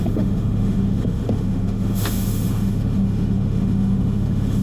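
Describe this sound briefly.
Mahindra heavy truck's diesel engine running steadily, heard from inside the cab.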